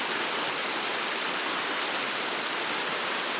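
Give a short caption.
Shallow river water flowing over a pebble bed, a steady, even rush of running water.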